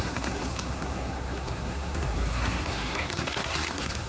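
Car tyre rolling slowly over a block of wet floral foam stuck with dry spaghetti, crushing it with crackling and snapping over a low rumble of the tyre on asphalt. The crackles are thickest near the start and again about three and a half seconds in.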